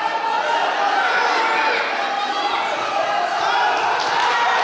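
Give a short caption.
Indoor arena crowd during a wrestling bout: a steady hubbub of many voices talking and calling out, echoing in the hall.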